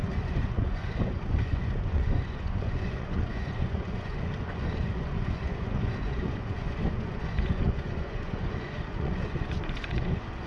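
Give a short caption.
Wind buffeting the microphone of a camera on a moving bicycle: a steady low rush that surges and dips, with the bike's tyres rolling over the concrete deck beneath it.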